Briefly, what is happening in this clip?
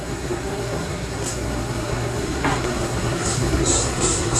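Steady machine-shop hum that slowly grows louder.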